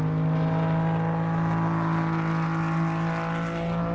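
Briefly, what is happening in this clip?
Rally cars at full power on a circuit, one after another, each engine revving up through the gears with quick upshifts and revs falling away into corners.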